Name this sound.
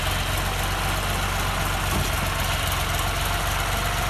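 tractor engine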